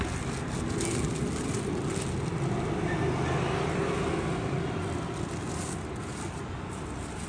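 Street background noise: a steady hum of passing road traffic.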